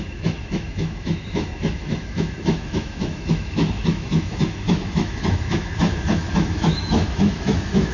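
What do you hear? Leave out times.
Steam tank locomotive passing close by with regular exhaust chuffs and hissing steam, growing louder as it approaches.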